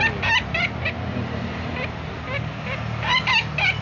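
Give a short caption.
Harsh distress calls of a red-backed flameback (red-backed woodpecker) held in the hand while a string is freed from its foot. The calls come in three bursts of rapid notes.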